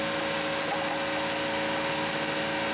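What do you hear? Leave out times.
Engine-driven hydraulic log splitter running with a steady drone.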